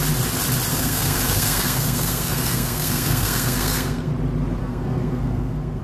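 MIG welding arc running with a loud, dense hiss over a low steady machine hum; the arc cuts off suddenly about four seconds in, and the hum dies away about two seconds later.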